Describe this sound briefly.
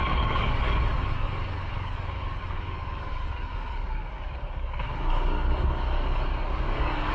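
Motorcycle under way: its engine running steadily, mixed with road and wind noise.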